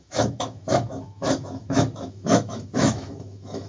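Dressmaking scissors snipping through pajama fabric in a steady run of cuts, about two a second, as the oversized top is trimmed to size along the chest.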